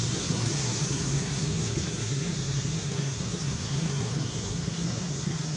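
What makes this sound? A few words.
motor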